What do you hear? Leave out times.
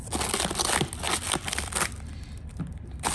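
Clear plastic stretch wrap being snipped with scissors and pulled by hand, crackling in sharp irregular snaps.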